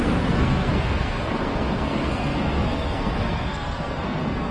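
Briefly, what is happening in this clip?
Steady city street traffic: road vehicles running past, with a heavy low rumble.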